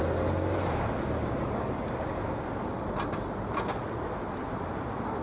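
Diesel engines of the Windermere lake cruiser Teal running: a steady low engine hum that drops back about half a second in, leaving a broad, even rumble.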